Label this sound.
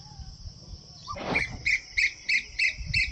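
bird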